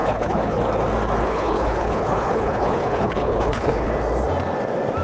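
Skateboard wheels rolling over asphalt: a steady rolling noise with no break.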